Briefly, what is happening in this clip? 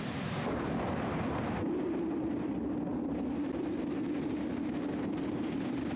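Rough sea and surf roaring steadily, with a low droning hum running through the roar.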